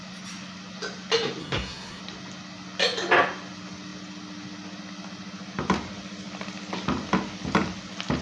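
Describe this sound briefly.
Kitchen utensils knocking and scraping against a frying pan.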